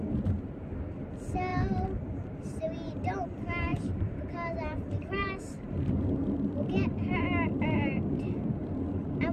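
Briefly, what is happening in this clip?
A young child singing in a high, wavering voice with the words indistinct, over a steady low rumble.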